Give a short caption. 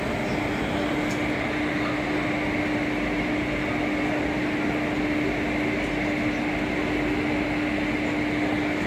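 Indian Railways electric locomotive standing with its machinery running: a steady rushing noise with a constant hum.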